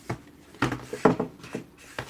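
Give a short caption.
Cardboard laptop packaging being handled: a few sharp knocks and short scrapes as the box and its inner packing are moved.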